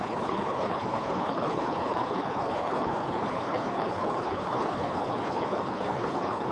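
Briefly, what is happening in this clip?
Steady rushing of river water spilling over a small cascade into a rock pool, an even noise that holds at one level throughout.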